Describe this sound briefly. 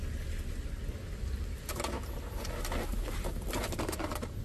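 Wiring harnesses and plastic plug connectors being handled and sorted, with scattered rustles and clicks.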